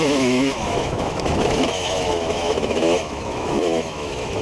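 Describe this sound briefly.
Off-road dirt bike engine working hard through a wooded trail, the revs rising and falling again and again as the throttle is opened and chopped.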